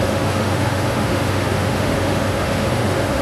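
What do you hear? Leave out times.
Steady machinery hum and rushing noise from a running air–water two-phase flow loop, its pump and air supply feeding the horizontal pipe, with an occasional faint knock.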